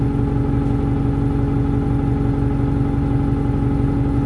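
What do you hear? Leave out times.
Alexander Dennis Enviro 200 bus's diesel engine idling with the bus standing still, heard from inside the passenger cabin as a steady, even hum with a fast low throb.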